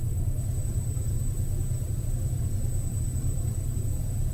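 Steady low rumble of background room noise, with a faint steady high-pitched whine above it.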